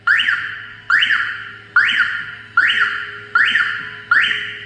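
Electric actuator on a high-pressure sewer jetter's outlet valve, switched from a radio remote and responding instantly: six quick operations about one every 0.8 seconds, each starting sharply and fading over most of a second.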